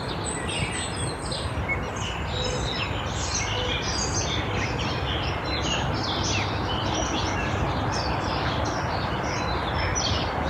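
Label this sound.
jet airliner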